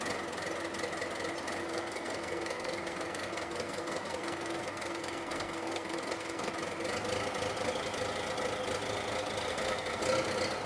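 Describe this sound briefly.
John Deere 5525's turbocharged diesel engine on a cold start. A high beep sounds on and off with the key on.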